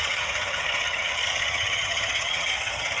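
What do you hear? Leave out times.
Recorded Class 26 diesel engine sound (Sulzer six-cylinder) played through the small speaker of a model locomotive's DCC sound decoder as the model runs under power.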